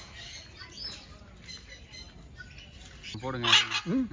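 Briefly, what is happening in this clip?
Caged aviary birds chirping.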